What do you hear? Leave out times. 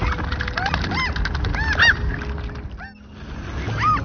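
A flock of gulls calling: many short, harsh squawks that rise and fall in pitch, several birds overlapping.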